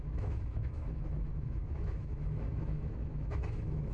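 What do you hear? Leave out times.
Inside a diesel railcar: a steady low rumble as the train runs along the track.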